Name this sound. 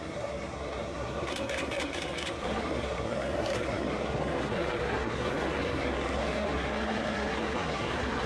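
train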